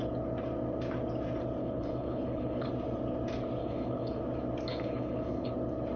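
A steady low hum with several fixed tones, with a few faint clicks from forks and plates as the food is eaten.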